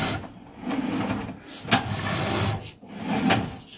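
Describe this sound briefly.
Sewer inspection camera's push cable being hauled back out of a cast-iron drain, rubbing and scraping irregularly with a few sharp clicks and knocks.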